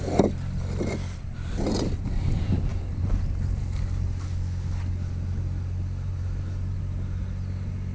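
A tractor engine drones steadily while it ploughs a nearby field. About half a second and one and a half seconds in, there are two short scrapes and knocks as a concrete foundation block is lifted from the pallet and set down on the mortar.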